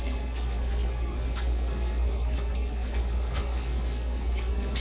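A steady low rumble throughout, with faint rustling of bed sheets as the top sheet is pulled out and rolled down toward the foot of the bed, a little more distinct about five seconds in.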